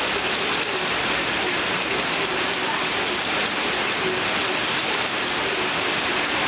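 Heavy rain falling steadily onto standing floodwater, a loud, even hiss.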